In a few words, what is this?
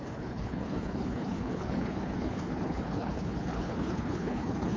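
car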